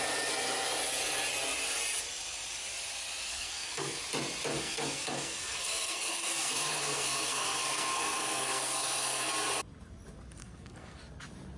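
Angle grinder cutting into the steel of an old Maruti Gypsy body panel: a loud, steady hiss over the motor hum. In the middle come about six quick hammer blows on a chisel against the metal, then the grinding resumes and stops abruptly near the end.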